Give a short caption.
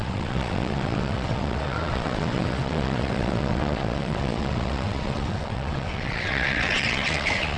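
Go-kart engine running hard at racing speed, heard from on board with wind on the microphone.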